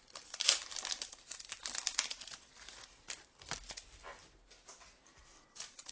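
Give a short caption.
Foil wrappers of Panini football card packs being torn open and crinkled by hand, in four bouts of crackling with quieter handling between.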